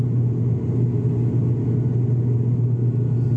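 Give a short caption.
Cabin noise of an ATR 72-600 turboprop in its climb: a loud, steady low drone from its Pratt & Whitney PW127 engines and six-bladed propellers.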